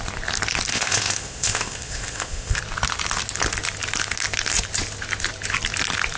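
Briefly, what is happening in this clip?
Clear slime packed with mini wooden clothespins being squeezed and kneaded by hand, making a dense run of sticky clicks, pops and crinkles.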